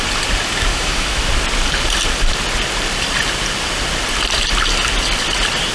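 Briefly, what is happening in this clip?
Shallow stream running steadily over stones.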